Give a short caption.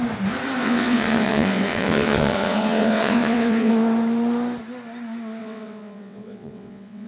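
Rally car engine at full throttle on a special stage.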